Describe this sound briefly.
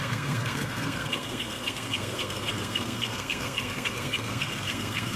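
Fleischmann HO model train running on tinplate track.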